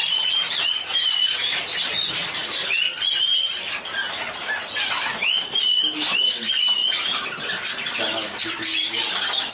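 Caged parakeets calling and chattering: runs of three or four short, high squawks that curl upward, recurring every few seconds, over constant chirping from many birds.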